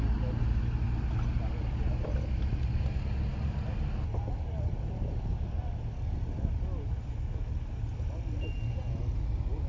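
Outdoor ambience: a steady low rumble with indistinct voices of people in the background.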